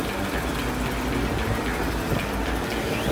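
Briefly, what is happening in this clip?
Boat motor running steadily: a dense low rumble.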